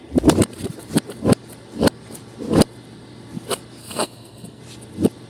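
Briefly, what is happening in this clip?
Handling noise on a tabletop.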